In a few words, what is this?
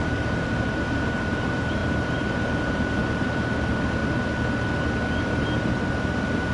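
heat pump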